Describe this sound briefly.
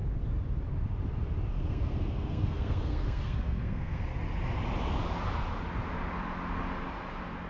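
Car driving along a road: a steady low rumble of road and wind noise.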